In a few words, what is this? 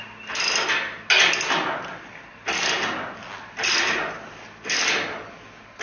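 ratchet wrench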